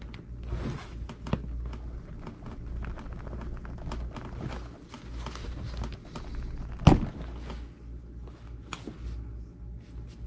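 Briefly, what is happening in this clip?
Hands working a canvas bag as a bolt is pushed through the fabric and fitted with a screwdriver.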